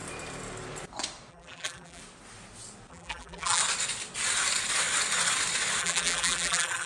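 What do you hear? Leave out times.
Hand coffee grinder being cranked.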